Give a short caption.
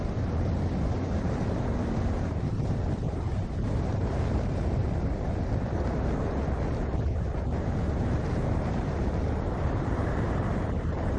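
Steady wind noise rushing over the microphone, with the low drone of a BMW R1200GS Adventure's flat-twin engine cruising underneath.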